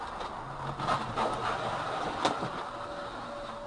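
Steady engine and road noise from a vehicle driving on a highway, with a few sharp knocks, the loudest about two and a half seconds in. A single steady tone starts near the end.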